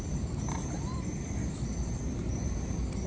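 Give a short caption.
Insects chirping.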